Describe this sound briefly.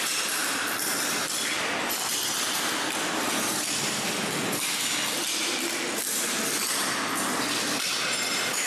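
Footsteps crunching over a floor layer of small brittle fragments, a continuous crackle of small clinks and clicks as the pieces shift and knock together underfoot.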